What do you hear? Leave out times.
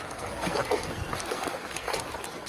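A dog splashing and wading through a muddy bog pool, with irregular sloshing splashes of water and mud.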